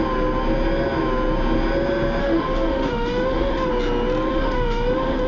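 Electric food processor motor running steadily under load as it kneads a stiff bread dough, its whine wavering slightly in pitch. From about two and a half seconds in come repeated knocks as the dough, now gathering into a mass, strikes the bowl.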